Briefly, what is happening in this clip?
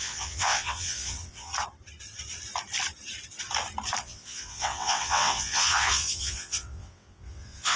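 Hands crumbling a molded dry-dirt shape into watery dirt paste.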